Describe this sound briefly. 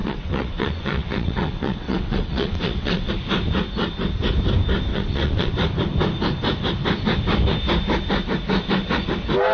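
NZR Ab class 4-6-2 Pacific steam locomotive Ab608 working hard, its rapid, even exhaust beats growing louder.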